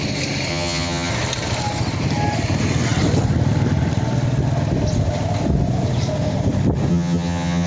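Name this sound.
motorcycle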